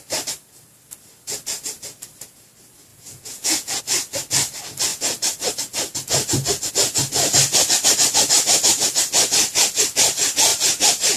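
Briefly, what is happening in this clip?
Paintbrush scrubbing oil paint onto a stretched canvas in rapid back-and-forth strokes, a rhythmic rasping scrape.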